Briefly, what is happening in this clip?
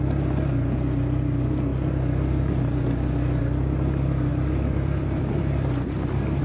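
Suzuki Ozark ATV's single-cylinder engine running at a steady speed on a dirt trail, heard close up from on the machine.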